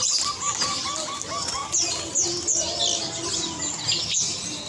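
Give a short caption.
Caged birds at a bird market: many short, high chirps overlapping throughout.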